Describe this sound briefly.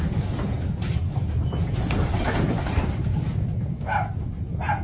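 Deep, continuous earthquake rumble with the house's walls and contents rattling and clattering.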